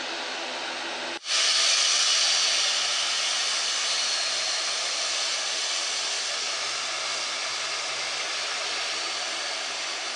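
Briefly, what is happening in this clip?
ATR 72 turboprop airliner's engines running on the ground as it taxis and turns: a steady propeller hum under a turbine hiss.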